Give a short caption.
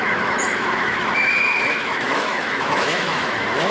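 Many racing motorcycle engines on the starting grid being revved over and over, their pitch sweeping up and down in overlapping runs. A few times one is held briefly on a high steady note.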